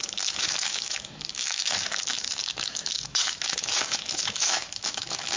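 A Panini Adrenalyn XL foil trading-card packet being torn open and crinkled by hand: a dense, continuous crackling that stops near the end.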